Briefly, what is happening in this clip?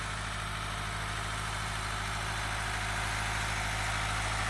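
Deutz-Fahr 6006 tractor's four-cylinder air-cooled diesel engine running steadily under load while pulling a plough, growing louder as it comes closer.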